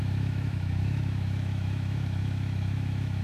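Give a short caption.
2018 Kawasaki Z900's inline-four engine running through an M4 carbon-fibre slip-on exhaust. It idles steadily.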